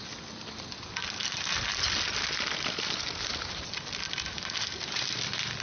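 Bicycle and towed cycle-trailer tyres crunching and crackling over gravelly pavement, growing louder about a second in.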